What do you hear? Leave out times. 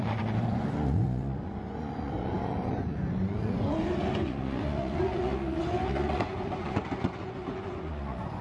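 Drift cars' engines revving up and down over and over as the cars slide, with tyres squealing.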